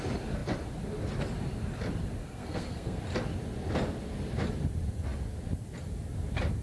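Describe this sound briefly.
Hi-rail truck running along railway track.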